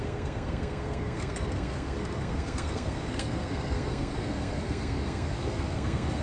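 Steady low rumbling background noise with a few faint clicks scattered through it.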